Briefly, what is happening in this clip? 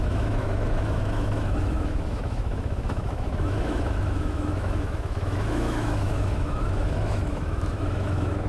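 KTM 390 Adventure's single-cylinder engine running steadily as the bike is ridden.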